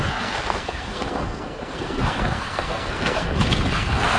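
Wind buffeting the microphone on a boat at sea, with water splashing and lapping against the hull.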